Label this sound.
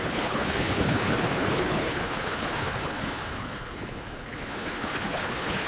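sea waves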